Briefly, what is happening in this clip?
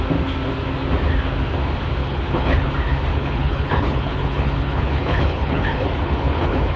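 JNR 115 series electric train running along the line, heard from inside the car: a steady rumble of wheels on rail and running gear.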